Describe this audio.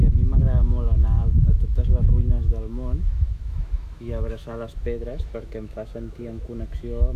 Soundscapes > Urban
Conversation in Sukhothai, Thailand (March 4, 2019)
Casual conversation recorded in Sukhothai, Thailand. Features natural speech, subtle laughter, and faint street ambiance.